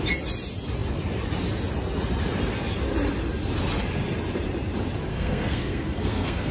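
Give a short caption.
CSX intermodal freight train's container and trailer cars rolling past close by: a steady, loud rumble of steel wheels on rail.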